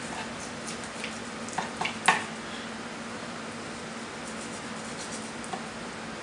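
A large kitchen knife trimming fat from a raw brisket on a wooden cutting board: faint slicing, with a few light knocks of the blade on the board about one and a half seconds in, over a steady low hum.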